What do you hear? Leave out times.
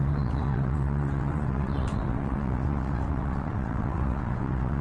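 Steady wind rushing over the microphone.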